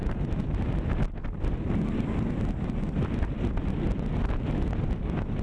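Wind buffeting the camera's microphone: a loud, gusty rumble with no other sound standing out.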